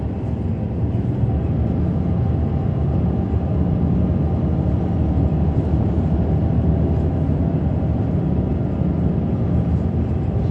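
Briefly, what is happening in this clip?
Caterpillar C9 ACERT diesel engine of a 2003 Neoplan AN459 articulated bus, heard from on board as a steady engine hum.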